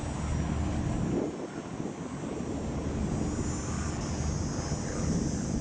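Wind buffeting the microphone, an uneven low rumble, over a steady high-pitched hiss.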